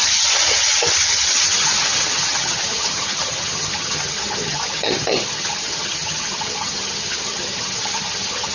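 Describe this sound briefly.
Stir-frying in a black carbon-steel wok: noodles, meat, egg and greens sizzle over high heat while a metal ladle stirs and scrapes against the pan.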